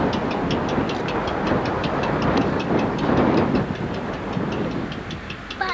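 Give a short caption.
Goodyear blimp's propeller engines running close by: a steady mechanical drone that swells and dips.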